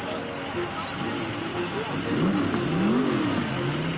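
A vehicle engine revving up and back down twice, about two seconds in, over a steady hum of engines and people's voices.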